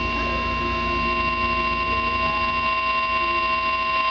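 NOAA Weather Radio warning alarm tone, a steady loud single tone near 1050 Hz, sounding from a weather alert radio's speaker. It signals that a warning broadcast, here a severe thunderstorm warning, is about to follow.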